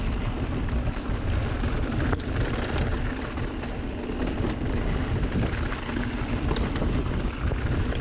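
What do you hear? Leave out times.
Mountain bike rolling down a dirt trail: a steady rush of wind buffeting the action camera's microphone over the rumble and rattle of tyres and bike on rough ground.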